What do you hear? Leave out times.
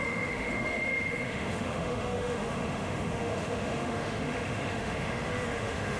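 Double-stack intermodal freight train rolling past: a steady rumble of wheels on rail, with long, slowly wavering squealing tones from the wheels on the rails.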